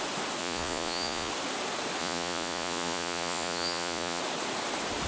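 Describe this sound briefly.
Shallow river running over stones: a steady rush of water.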